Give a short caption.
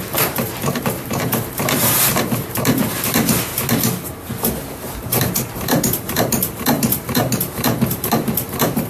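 A composite baseball bat barrel is rolled back and forth by hand under pressure between the rollers of a bat-rolling machine.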